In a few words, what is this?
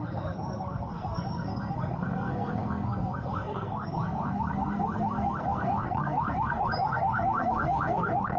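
siren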